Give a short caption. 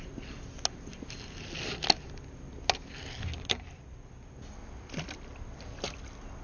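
Sharp scattered clicks and knocks from a baitcasting rod and reel being handled, and a soft splash as the rod drops into the shallow creek.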